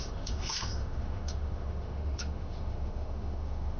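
Low steady rumble of a subway train's running gear heard inside the car as it pulls into a station, with a few short sharp high clicks and squeaks in the first second and a couple more around the middle.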